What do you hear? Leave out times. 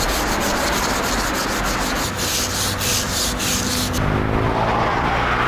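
Hand brush scrubbing the face of a weathered stone stele in quick repeated strokes, a faint rough rubbing.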